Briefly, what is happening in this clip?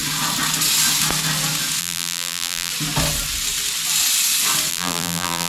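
Burger, onions and summer squash sizzling on a gas grill's grates, a steady hiss, with scattered scrapes and clacks of a metal spatula and tongs turning the food.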